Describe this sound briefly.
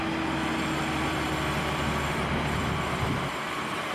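Maxxi Bimo 102L rice combine harvester running under load as it works through a muddy paddy: a steady diesel engine and threshing-machinery noise.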